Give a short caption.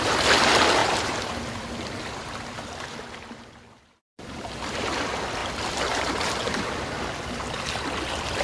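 Water rushing and sloshing in slow surges, the later part picked up on an underwater camera.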